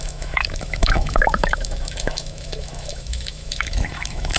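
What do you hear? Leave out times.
A freediver going under.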